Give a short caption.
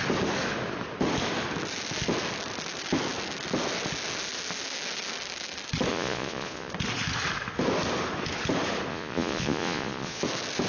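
Aerial fireworks display: shells bursting overhead in a dense, continuous barrage of bangs and crackling, with no break.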